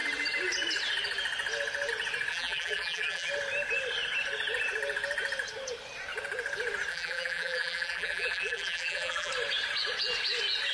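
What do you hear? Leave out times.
A chorus of frogs and birds.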